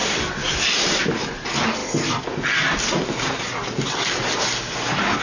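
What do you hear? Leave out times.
Felt-tip marker scratching across paper in irregular strokes, with light handling of papers on a table.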